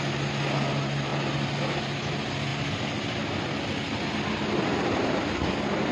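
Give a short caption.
Self-service car-wash pressure lance spraying high-pressure rinse water onto a car body and the wet floor: a steady hissing spray with a steady low hum underneath.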